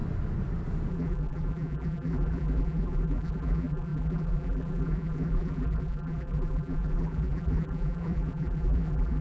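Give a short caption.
Steady cabin roar inside a Boeing 787-9 airliner in flight: engine and airflow noise, an even low rumble that holds at one level throughout.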